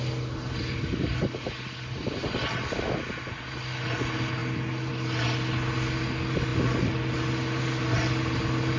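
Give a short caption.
International 5488 tractor's turbocharged six-cylinder diesel running steadily under load while it powers a New Holland BB940 3x3 big square baler through the PTO.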